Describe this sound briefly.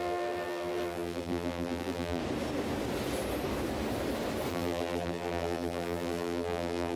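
Diesel freight locomotive's multi-chime air horn sounding the grade-crossing signal: two long blasts, a short one and a long one. After it, the loaded ribbon rail cars roll past with a loud, steady rumble and clatter of wheels on rail.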